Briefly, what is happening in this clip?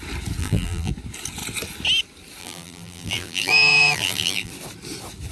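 Digging in loose soil with a hand digger and gloved hands: scraping and crumbling earth over a low rumble.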